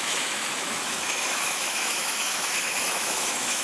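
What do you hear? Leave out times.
Giant slalom race skis carving and skidding over hard, icy snow: a loud, steady scraping hiss from the ski edges.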